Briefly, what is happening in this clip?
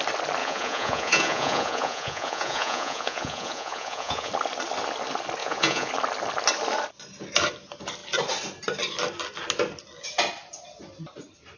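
Curry sizzling and bubbling in a metal wok.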